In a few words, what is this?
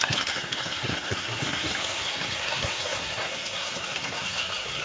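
water splashing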